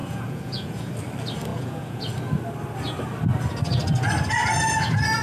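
A rooster crowing once, a call of about a second and a half starting about three and a half seconds in. Low knocks from handling the rod run underneath, with a sharp thump just before the crow.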